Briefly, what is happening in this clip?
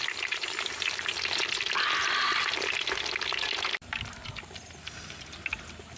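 Whole red tilapia frying in hot oil in a wok, a dense crackling sizzle full of small pops.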